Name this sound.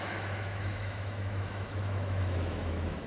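train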